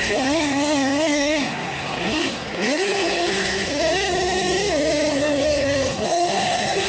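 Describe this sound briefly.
Radio-controlled monster truck's small two-stroke model engine revving up and down as it is driven.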